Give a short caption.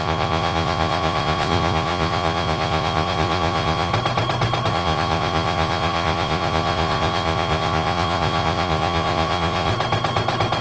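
CNY E900 portable computerized embroidery machine stitching out a test design: a rapid, even clatter of needle strokes over a steady motor whine.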